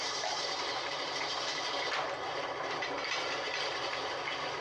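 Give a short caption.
A large vertical band saw cuts lengthwise through a log with a loud, steady sawing noise from the blade in the wood.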